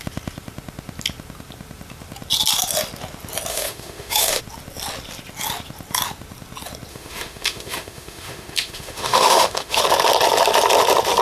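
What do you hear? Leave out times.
Close-miked crunching and chewing of Oh!Gamja potato snack sticks, with sharp crisp bites scattered through.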